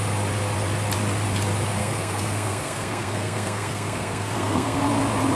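Steady low hum of an electric room fan, with a few faint small clicks of eating by hand.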